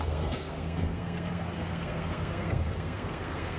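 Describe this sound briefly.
Diesel engine of a heavy earthmoving machine running steadily.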